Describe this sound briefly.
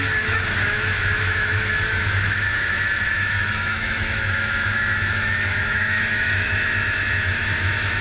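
A racing snowmobile's 440 cc liquid-cooled two-stroke engine runs hard, heard from on board.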